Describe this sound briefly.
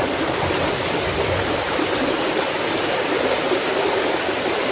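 Shallow creek running over rocks: a steady, faint rush of flowing water.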